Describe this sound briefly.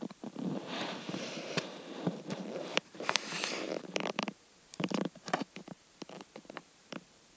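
Handling noise from a phone camera being picked up and turned around.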